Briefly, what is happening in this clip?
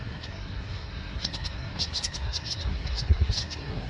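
Small songbirds chirping: many short, high, quick notes, some in fast falling runs, over a low outdoor rumble.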